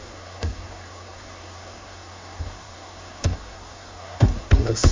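Computer keyboard keystrokes: a few scattered taps, then a quick run of them about four and a half seconds in, over a steady low electrical hum.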